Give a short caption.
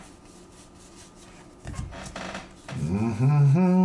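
Baseball cards being slid one by one through a hand-held stack, soft faint rubs and small irregular ticks of card stock against card stock.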